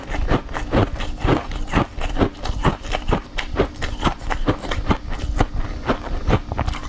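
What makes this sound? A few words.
chewing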